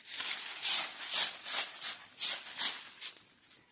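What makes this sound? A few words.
dry leaves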